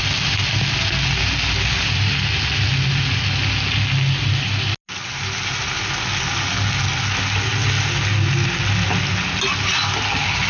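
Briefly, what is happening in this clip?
Stir-fried vegetables and noodles sizzling in a hot pan while a slotted metal spatula tosses them and scrapes the pan.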